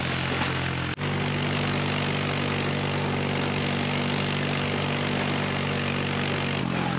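Engine of the vehicle he is riding in, running steadily at a constant pitch. The sound breaks off abruptly about a second in, then carries on, and it shifts slightly near the end.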